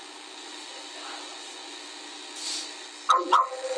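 Low steady background hiss of room noise during a pause in speech, then a man's voice starts talking again near the end.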